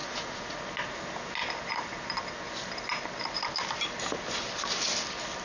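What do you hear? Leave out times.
Light clicks and taps of metal parts as a power steering pump is handled and turned over by hand, with a few soft rustles of gloves and cloth.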